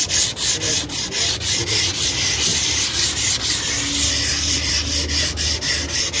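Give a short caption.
Sandpaper on a hand block dry-sanding cured body filler on a car fender.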